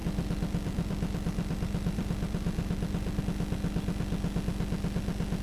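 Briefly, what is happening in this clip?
A steady low mechanical drone with a fast, even pulse, unchanging in pitch and level throughout.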